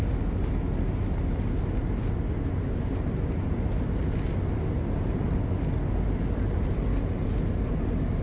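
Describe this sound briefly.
Steady low rumble inside a jet airliner's cabin as it rolls on the ground after landing, spoilers raised: engine, airflow and tyre noise.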